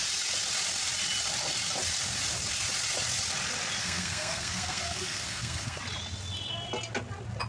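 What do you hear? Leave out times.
Water poured into a hot kadhai of fried onion masala sizzles loudly.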